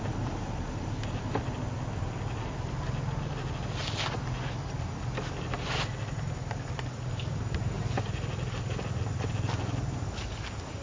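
A steady, high-pitched insect drone runs without a break. Over it come scattered clicks and crunches of footsteps on leaf litter and stone, with two louder rustling crunches about four and six seconds in.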